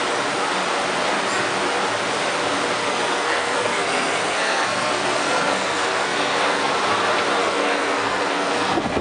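Steady background rush of a busy indoor market arcade, an even wash of noise with indistinct voices in it.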